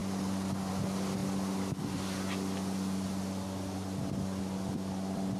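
A steady low mechanical hum, with wind buffeting the microphone and a couple of sharp knocks, one at the start and one about one and a half seconds in.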